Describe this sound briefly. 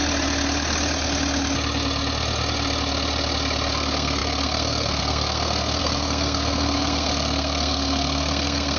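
Engine of a fifty-year-old International tractor running steadily at low speed while it pulls a reversible plough, a constant even hum with no change in speed.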